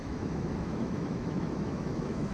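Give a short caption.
Steady rushing of water, a mountain river or waterfall.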